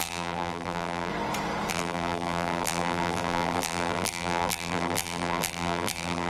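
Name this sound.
hammer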